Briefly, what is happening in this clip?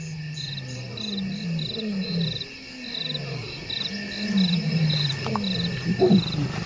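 Lions calling, a male with a lioness in heat.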